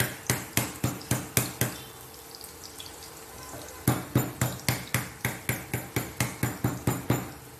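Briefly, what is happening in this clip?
A kitchen knife striking lemongrass stalks on a wooden cutting board.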